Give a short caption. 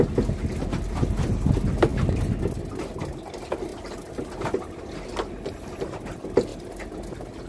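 Small fishing boat's engine running steadily.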